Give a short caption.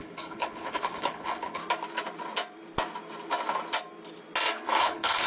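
Cordless drill running in short runs and longer stretches against thin sheet metal, between sharp clicks and clanks of hand tools on the tin.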